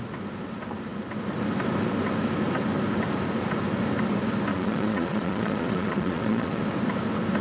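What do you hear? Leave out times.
Semi truck's diesel engine idling steadily, heard from inside the cab.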